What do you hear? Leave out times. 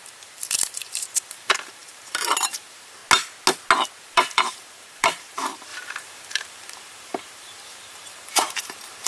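Cleaver chopping chillies, garlic and herbs on a wooden table: irregular sharp knocks.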